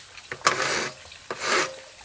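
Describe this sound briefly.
Large steel wok of hot water being stirred as a yellow meal is mixed in: liquid sloshing and trickling.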